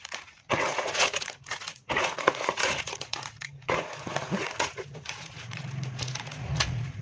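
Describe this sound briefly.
Clear plastic bags of building bricks crinkling in irregular bursts as they are handled and spread out by hand.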